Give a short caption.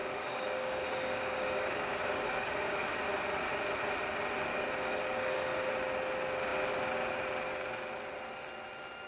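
Old film projector running.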